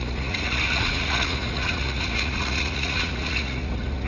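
A fishing boat's engine running steadily at low speed, with water splashing against the hull where a billfish is held alongside.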